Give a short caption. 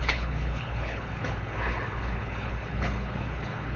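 Steady hum of an electric fan.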